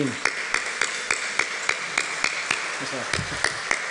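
Applause: one person's hand claps, sharp and close, at about three or four a second, over a softer wash of clapping from the audience.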